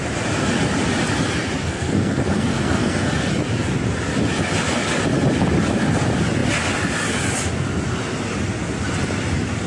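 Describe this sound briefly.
Container freight train passing close by: the continuous noise of loaded container wagons running over the rails.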